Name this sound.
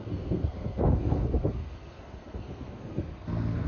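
boat engine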